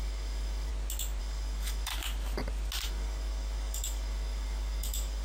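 A few scattered, faint clicks of a computer mouse and keyboard, about six in all, over a steady low hum.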